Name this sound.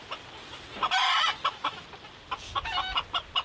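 chicken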